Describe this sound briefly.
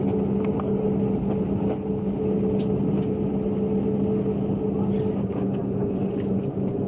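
Jet airliner cabin noise while taxiing: a steady engine drone with two constant low hums, with no rise or fall in power, and a few faint clicks.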